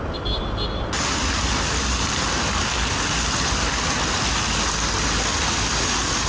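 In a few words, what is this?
fountain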